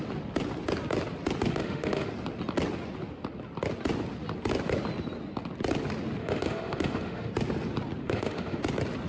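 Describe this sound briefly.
Many fireworks and firecrackers going off all around.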